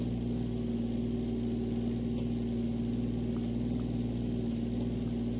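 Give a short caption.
An engine running steadily at an even speed.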